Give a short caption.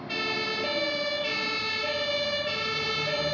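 German fire engine (HLF 10) passing with its two-tone siren switched on, alternating high and low tones.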